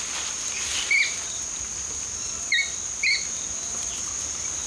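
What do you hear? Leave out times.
Insects droning steadily at a high pitch.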